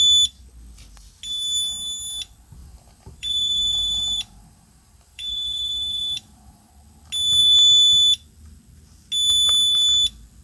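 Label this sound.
radiation detector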